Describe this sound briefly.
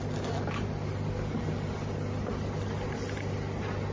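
Steady low hum of aquarium equipment, with a few faint scrapes and clicks.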